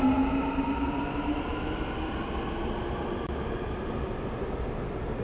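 Daegu Metro Line 2 electric subway train running beside the platform. Its motor whine rises slightly over the first second or two, then gives way to a steady rumble.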